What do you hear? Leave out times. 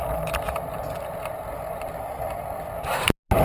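Steady wind rush over the camera microphone with tyre and road noise from a bicycle rolling along a highway.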